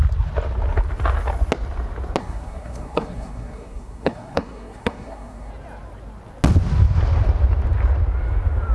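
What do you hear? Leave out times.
A No. 8 senrin-dama firework shell.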